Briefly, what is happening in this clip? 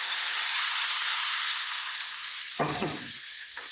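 Water poured into a hot wok of oily spiced masala, potatoes and eggs, sizzling loudly at once. The sizzle fades as the water settles into a gravy.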